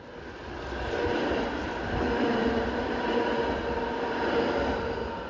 Soundscapes > Urban
Tram passing Recording 43
The sound comes from a tram moving along steel rails, produced mainly by wheel–rail contact, the electric drive, and braking systems. It is characterized by a low-frequency rolling rumble, and rhythmic rail noise with occasional high-pitched braking squeals as the tram passes. The recording was made outdoors near a tram line in Hervanta, Tampere, using recorder in iPhone 12 Pro Max. The purpose of the recording is to provide a clear example of a large electric vehicle pass-by for basic audio processing and movement-related sound analysis.
Rail, Train, Tram